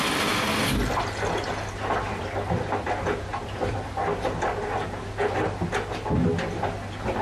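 Siemens front-loading washing machine mid-wash: a loud steady rushing noise stops abruptly about half a second in. After it, the wet tea towels slosh and thud softly in the turning drum over a steady low motor hum.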